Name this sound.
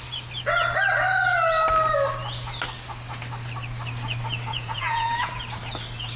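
rooster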